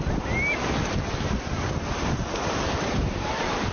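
Small waves of the Gulf surf washing in around the shallows, with heavy wind buffeting the microphone as a steady low rumble.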